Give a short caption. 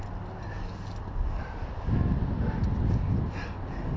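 Rumbling, scuffing noise of a head-mounted camera and a climber's body and shoes rubbing against granite while jamming up a crack, with scattered sharp clicks of climbing gear.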